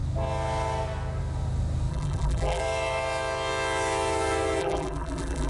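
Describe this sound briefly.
CSX diesel freight locomotive approaching a grade crossing, sounding its multi-note air horn.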